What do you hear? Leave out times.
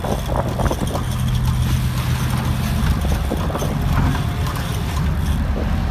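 A boat's engine runs steadily with a constant low hum, over a rushing of wind and water as the boat moves.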